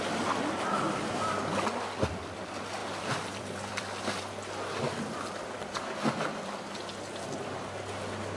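A polar bear splashing in pool water, slapping at the pool wall with its front paws, with irregular sharp splashes over a running wash of water. A steady low hum runs underneath.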